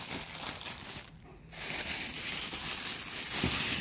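Clear plastic packaging bag crinkling as it is handled, with a brief lull about one and a half seconds in.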